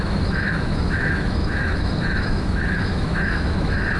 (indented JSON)
{
  "title": "Parktown, Johannesburg, South Africa - frogs in the gardens hum over Jozi...",
  "date": "2016-11-08 22:20:00",
  "description": "listening to the nightly hum of Jozi from a beautiful roof-terrace over the gardens of Parktown...",
  "latitude": "-26.18",
  "longitude": "28.02",
  "altitude": "1695",
  "timezone": "GMT+1"
}